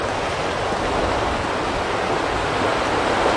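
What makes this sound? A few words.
ocean waves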